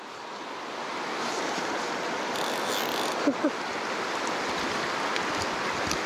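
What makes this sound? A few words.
creek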